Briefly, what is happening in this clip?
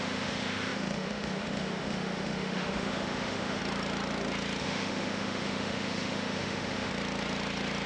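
Gas pressure washer's small engine running steadily, with the hiss of its high-pressure water jet spraying into a car's engine bay.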